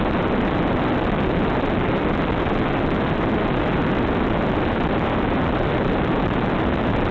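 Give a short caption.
Steady, loud rushing noise of wind on the onboard microphone of a Nano Goblin FPV flying wing in fast, windy flight.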